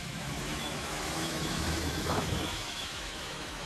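Several sport motorcycles running together at riding speed, their engines mixed with heavy wind rush on a bike-mounted camera mic. About two seconds in, one engine note rises briefly as a bike is revved.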